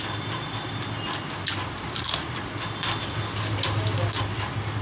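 Close-up eating sounds: a person chewing a mouthful of cooked cauliflower, with a few sharp wet mouth clicks and smacks at irregular moments.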